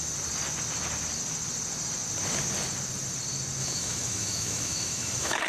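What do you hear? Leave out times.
Tent pole sections clattering and clicking together as they are unpacked and fitted.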